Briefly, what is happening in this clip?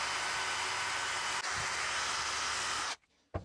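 Cordless power drill spinning a wire brush against a lawnmower engine's cylinder block, cleaning off grime: two long steady runs with a motor whine, broken by a few short bursts in between.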